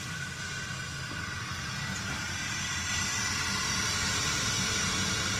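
EBM-Papst RG148 combustion-air blower of a Baymak Lectus 115 kW boiler running steadily, undergoing a test after repair of its controller board: a steady whirring rush with a low rumble and a thin high whine. It grows a little louder and brighter about three seconds in.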